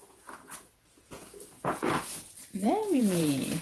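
Two sharp knocks close together as a cardboard cat scratch pad is set down on a tile floor, followed about a second later by a single rising-then-falling vocal call.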